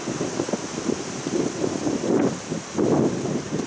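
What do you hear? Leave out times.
Wind buffeting the camera microphone in irregular gusts.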